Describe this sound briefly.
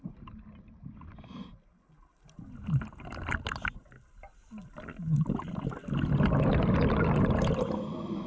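A scuba diver breathing through a regulator.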